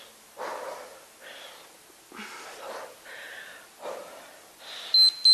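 A woman's effortful breathing during a dumbbell exercise: several short, breathy exhales about a second apart. Near the end, two short high beeps from an interval timer mark the end of the work period.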